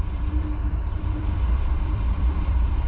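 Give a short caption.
Motorcycle on the move, its engine running steadily under a heavy low rumble.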